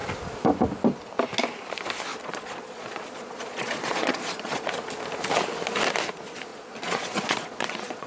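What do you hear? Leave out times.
Carniolan honey bees buzzing around an opened hive: a steady hum with wavering tones as single bees fly close past now and then. Scattered sharp knocks and clicks of the wooden hive parts being handled and the lid put on.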